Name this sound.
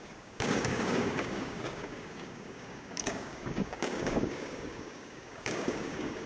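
fireworks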